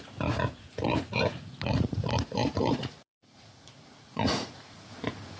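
Domestic pig grunting: a quick run of short grunts over the first three seconds, then a pause and one more grunt about four and a half seconds in.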